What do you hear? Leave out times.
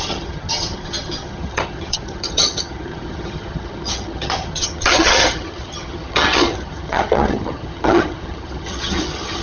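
Kitchen utensils and dishes clinking and knocking in a run of irregular sharp taps.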